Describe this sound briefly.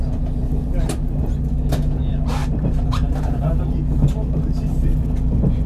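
Interior running noise of a JR 183 series electric train under way.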